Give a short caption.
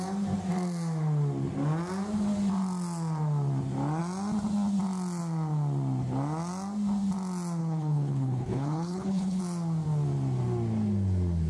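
Toyota Calya's 1.2-litre four-cylinder engine being revved through a freshly fitted aftermarket JS Racing muffler and straight pipe.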